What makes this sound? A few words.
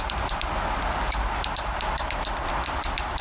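fidget toy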